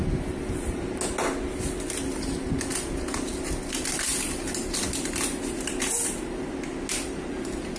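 A foil test-kit pouch torn open and handled by hand: a string of crinkles, sharp crackles and clicks, then the plastic test cassette handled on the bench, over a steady low hum.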